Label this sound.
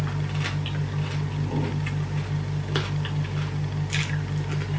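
chewing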